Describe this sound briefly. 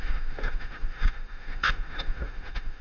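A collar-mounted action camera on a moving dog.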